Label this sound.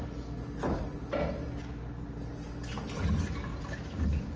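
spray bottle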